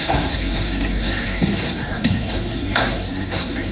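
Sliced onions sizzling in hot oil in a cast-iron karahi while they are stirred with a metal ladle. The steady frying hiss is broken by a few sharp knocks of the ladle against the pan. The onions are being browned as the base of a curry.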